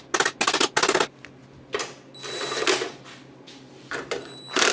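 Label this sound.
cordless driver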